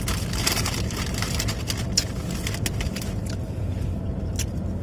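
Small, sharp clicks and crinkles of food and a small plastic sauce cup being handled, with mouth-closed chewing, over a steady low hum in the car cabin.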